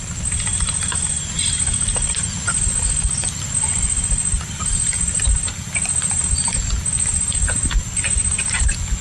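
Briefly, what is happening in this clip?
Small wooden boat on the water: irregular knocks and taps on the hull over a steady low rumble, with a faint high-pitched tone throughout.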